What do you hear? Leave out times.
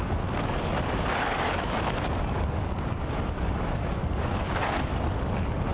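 Steady drone of a small high-wing propeller plane in flight, engine and rushing air together, with a few brief swells of wind noise on the microphone.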